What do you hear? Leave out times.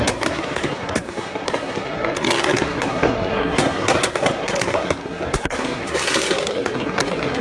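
Many fireworks going off at once across a city: a continuous crackle of bangs and pops.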